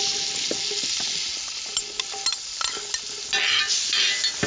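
Button mushrooms frying in butter in a hot pan, a steady sizzle, with a spoon clicking and scraping against the pan as they are stirred. The sizzle swells louder about three and a half seconds in and again near the end.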